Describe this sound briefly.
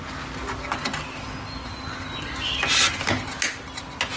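Light clicks and taps of hands working inside a desktop PC case.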